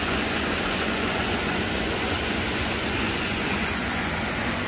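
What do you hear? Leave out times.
Christ Genius Vitesse rollover car wash running, a steady rushing hiss of water spray over a car.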